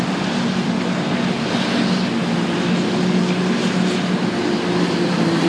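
Several Claas self-propelled forage harvesters and tractors running together at work, chopping grass into silage trailers. The engines hold a steady drone, with a second, higher engine tone joining about halfway through.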